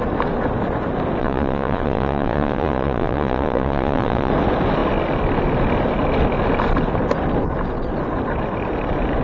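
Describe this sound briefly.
Steady rushing rumble of a bicycle being ridden along a paved cycle path: tyre and road noise mixed with air rushing past the microphone. Two faint clicks break through it.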